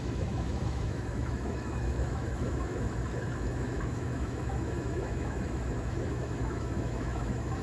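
Steady running-water noise from the aquarium's filtration, with a low hum underneath.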